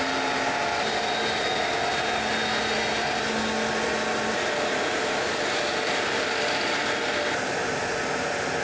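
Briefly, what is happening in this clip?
Hand-held power polisher with an abrasive pad running against the edge of a black granite slab, a steady whine over the constant hum of workshop machinery.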